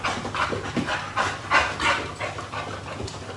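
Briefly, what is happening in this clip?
Boxer dog panting rapidly and steadily, faint.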